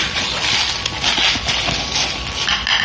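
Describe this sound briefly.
Packing tape and plastic parcel wrapping being peeled and torn off a cardboard box by hand, an uneven rustling and scraping.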